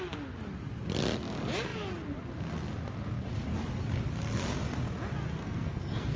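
A convoy of motorcycles riding past one after another with their engines running, mixed with pickup and truck traffic. Twice in the first couple of seconds a passing bike's engine note drops in pitch.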